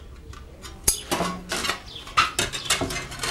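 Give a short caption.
A tinsmith hammering sheet metal on a block.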